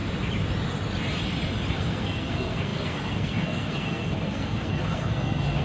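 Outdoor ambience: steady background noise with faint, scattered small bird chirps and a thin steady high tone.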